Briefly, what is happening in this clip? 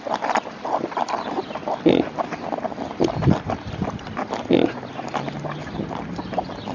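Kunekune sow and her suckling piglets grunting.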